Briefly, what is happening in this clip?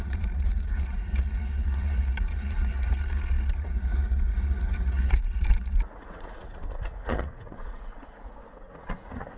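Wind buffeting the camera microphone on a moving mountain bike, a loud heavy rumble with scattered clicks.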